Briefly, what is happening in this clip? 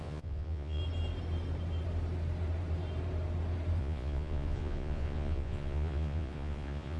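Steady low hum with a rushing noise inside a moving gondola cable-car cabin.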